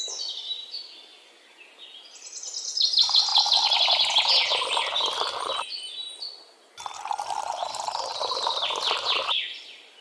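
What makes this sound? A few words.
pouring water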